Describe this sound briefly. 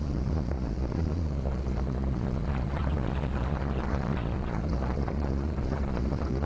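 Motorcycle riding at highway speed: loud, steady wind rushing over the microphone, with the engine's drone underneath.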